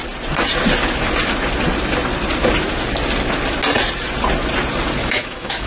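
A metal spoon stirring chicken and vegetables in teriyaki glaze in a stainless steel skillet, clinking against the pan about five times over a steady sizzle.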